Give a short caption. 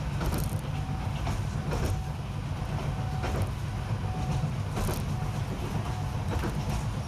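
Fukui Railway F1000 low-floor tram running at speed, heard from inside the car: a steady low rumble with irregular clacks from the wheels on the track.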